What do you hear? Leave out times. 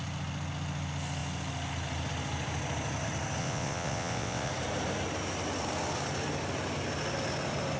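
Loaded log truck and trailer driving past, its diesel engine running steadily under load with tyre noise on the road.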